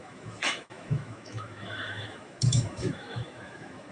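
A few faint, sharp clicks: one about half a second in and two close together near three seconds in, over low room tone.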